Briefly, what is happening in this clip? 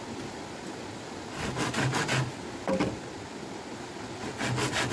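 Hand saw cutting across a bamboo pole in quick back-and-forth strokes. The strokes come in several long runs broken by short pauses.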